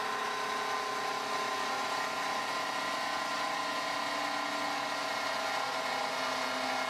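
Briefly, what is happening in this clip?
CNC band saw blade running and cutting down through a rectangular steel tube, with coolant spraying on the cut.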